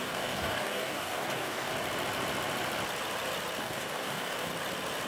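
2006 Ford F-350 Super Duty pickup's engine idling steadily, heard close at the open hood, with an even hiss and a faint high whine over it.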